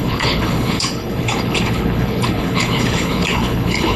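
Scattered light clicks and taps of someone eating at a plate of deep-fried candy bars, the loudest about a second in, over a low steady hum.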